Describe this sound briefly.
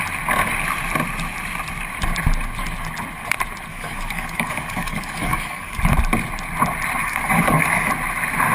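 Water rushing and splashing against a kayak's hull as it is paddled through choppy sea.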